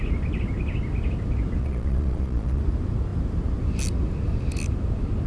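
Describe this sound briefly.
A steady low rumble throughout.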